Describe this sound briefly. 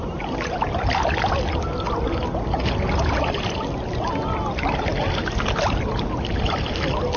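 Small waves lapping and splashing against a kayak's hull, with irregular drips and trickles of water, over a low wind rumble on the microphone.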